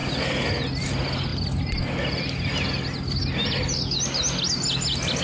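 Birds singing over a steady low hum: a high trill of repeated notes runs throughout, and a quick run of rising and falling whistled notes comes about four seconds in.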